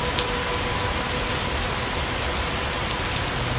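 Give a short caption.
Steady rain falling, a dense, even hiss of drops that holds throughout. A low rumble swells up briefly a few times beneath it.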